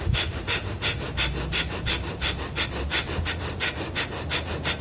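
Kapalabhati (breath of fire) yogic breathing: a faint, even run of quick forceful exhalations, about three a second, each pushed out by a pull of the belly and sounding through the back of the throat rather than the nose.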